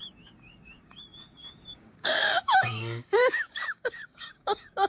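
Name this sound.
laughter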